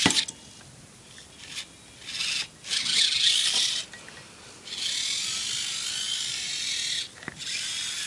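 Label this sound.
RC car motor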